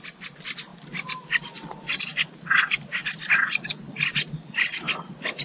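Bulbul nestlings begging: a fast, continuous run of short, high-pitched chirps, several a second, coming in clustered bursts.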